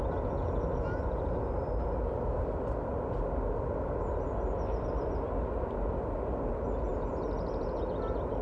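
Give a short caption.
Distant jet engine rumble of a landed Airbus A380, a steady low noise slowly fading. Small birds chirp and trill over it several times.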